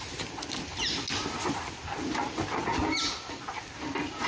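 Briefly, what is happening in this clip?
Sheep being handled onto a metal platform scale: scattered light knocks and scuffles as its hooves tap and shift on the checker-plate deck.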